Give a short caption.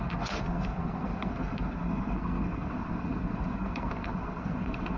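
Handling noise from a cardboard remote-control box: a few sharp knocks and taps as it is moved and set on a table.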